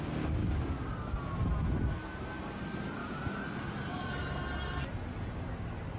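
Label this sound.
police siren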